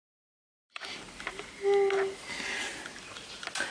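Dead silence for about a second at an edit, then quiet room sound with a few clicks from the camera being handled, and a short steady tone lasting about half a second a second later.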